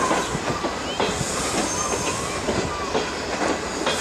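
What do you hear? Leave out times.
Wheels of a slow-moving train of new CSR railcars rolling over yard switches and rail joints: a run of irregular clacks and knocks.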